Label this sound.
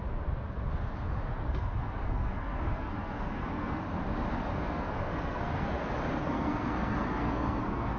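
traffic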